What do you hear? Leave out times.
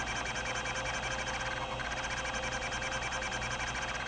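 Epson-Seiko HD-860 20 MB hard drive running.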